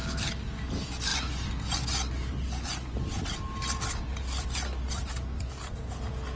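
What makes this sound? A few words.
brush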